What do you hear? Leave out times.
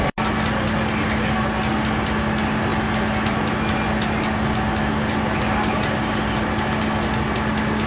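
Fire engine running steadily at the scene, a low steady hum from its engine and pump.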